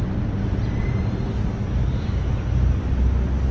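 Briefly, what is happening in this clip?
Steady low outdoor rumble of wind buffeting an action camera's microphone as the wearer walks.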